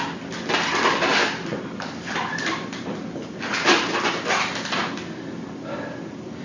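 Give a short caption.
Heavy, uneven breathing.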